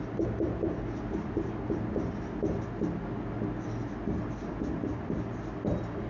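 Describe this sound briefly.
Marker pen writing on a whiteboard.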